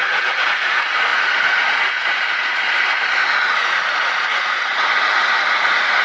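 Multi-band CB radio hissing steady static through its speaker on FM as it steps through the EU channels, with no station coming in.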